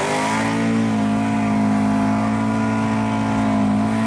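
Honda Civic EG with a loud aftermarket exhaust under a gear pull. The engine note climbs over about the first second, then holds at a steady pitch.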